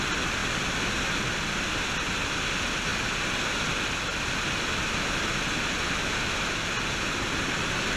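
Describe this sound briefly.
Helicopter in flight heard from inside the cabin: a loud, unbroken rushing drone of engine and rotor with a steady high whine over it.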